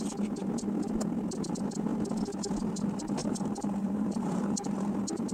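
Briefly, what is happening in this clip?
A V-plotter at work: a steady low hum with dense, irregular ticking and pattering.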